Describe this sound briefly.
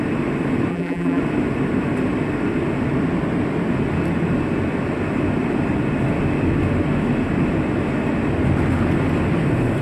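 Inside a New York City subway car: the steady rumble of the train.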